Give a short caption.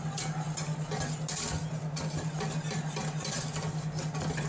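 Stainless steel wire whisk stirring flour into melted butter in a stainless saucepan.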